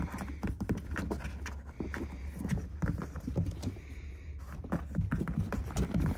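Kittens playing on and inside a cardboard box: irregular taps, thumps and scratching of paws on the cardboard, with a few louder thumps about five and a half seconds in.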